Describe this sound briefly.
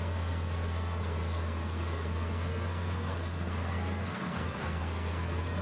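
Crawler bulldozer's diesel engine working under load with a deep, steady drone, its revs rising and falling now and then.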